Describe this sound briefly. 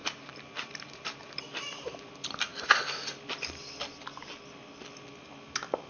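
Close-miked wet chewing and mouth sounds of eating braised kimchi strips by hand, with many small clicks and smacks.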